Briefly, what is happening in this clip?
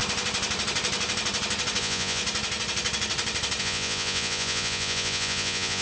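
Air-over-hydraulic pump of a 20-ton shop press running with a rapid pulsing chatter and air hiss as it drives the ram down through a finger brake to bend steel plate.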